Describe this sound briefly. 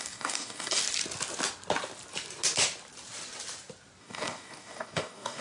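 Plastic shrink-wrap being torn off and crumpled and a cardboard blaster box of football trading cards opened.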